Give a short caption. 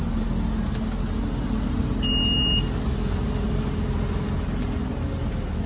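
Interior sound of a Scania N230UB OmniCity single-deck bus under way.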